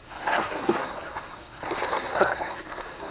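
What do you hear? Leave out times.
Water sloshing and lapping around a kayak in irregular bursts.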